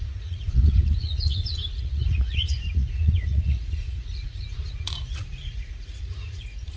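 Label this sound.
wind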